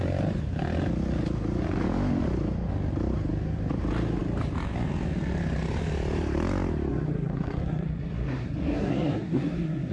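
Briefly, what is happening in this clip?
Off-road trail motorcycle engine running as the bike is ridden, its pitch rising and falling with the throttle, with frequent knocks and rattles over the top.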